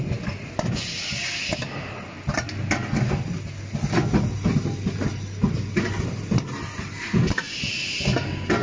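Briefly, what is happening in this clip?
Automatic premade zipper-pouch packing machine running: continuous fast mechanical clicking and clatter over a low hum.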